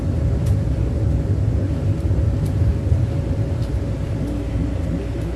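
Steady low rumble with a faint constant hum running under it, and a few light ticks.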